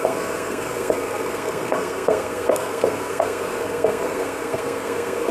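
Wooden spatula stirring garlic and black pepper frying in ghee in a nonstick frying pan: a faint steady sizzle with several light, irregular taps and scrapes of the spatula against the pan.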